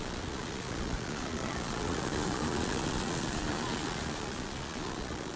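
Surf from a rough sea breaking on a pebble beach: a steady rush of waves that swells to its loudest about two to three seconds in.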